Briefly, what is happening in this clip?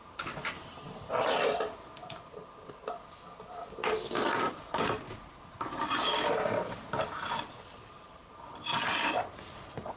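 K'nex plastic connectors and rods being handled and snapped together on a wooden table.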